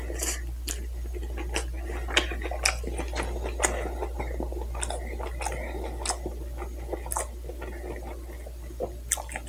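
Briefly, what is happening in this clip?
Close-up chewing of a bratwurst in a soft bun, with wet mouth sounds and many small lip smacks and clicks. A steady low hum runs underneath.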